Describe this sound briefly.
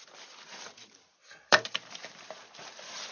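Rustling and scraping against rock.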